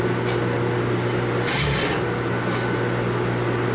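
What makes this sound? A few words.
sewing machine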